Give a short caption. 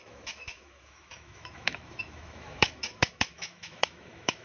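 Hammer blows on a chisel cutting the copper windings off an A/C compressor motor's steel stator: sharp metallic clinks with a short ring, irregular and in quick runs.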